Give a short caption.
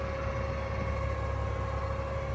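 Autocar McNeilus garbage truck idling with a steady hydraulic whine.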